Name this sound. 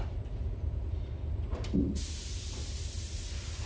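spray gun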